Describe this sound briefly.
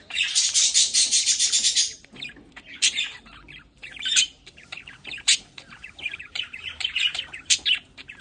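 Budgerigars chirping and chattering in many short high calls.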